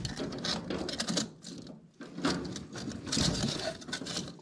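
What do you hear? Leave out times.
Hand-work on the wiring at an air handler's sequencer: needle-nose pliers and wire connectors being handled, giving irregular clicks, taps and rustling with a few sharper knocks.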